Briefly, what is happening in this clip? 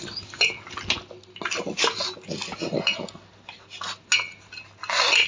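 A pug eating pieces of chapati from a stainless steel bowl: irregular chewing, with the metal bowl clinking as the dog noses into it.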